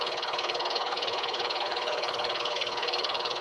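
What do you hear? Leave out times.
Film projector running: a steady mechanical hum with a constant whir of noise that does not change.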